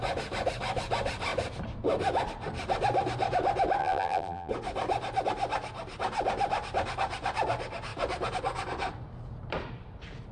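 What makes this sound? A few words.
hand saw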